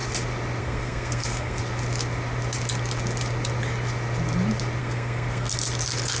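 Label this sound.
card pack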